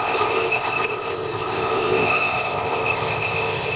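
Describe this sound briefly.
Drill press running with its bit cutting into a brass pipe, drilling the air intake holes of a propane burner.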